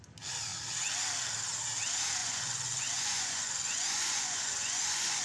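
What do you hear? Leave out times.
Budget corded hammer drill with a masonry bit boring into a wooden board.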